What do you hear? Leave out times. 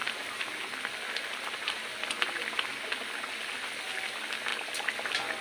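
Mustard-hilsa curry sauce boiling hard in a metal kadai: a steady, dense crackle of many small irregular pops from the bursting bubbles.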